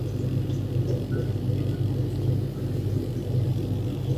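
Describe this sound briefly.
Steady low mechanical hum, with faint scattered ticks over it.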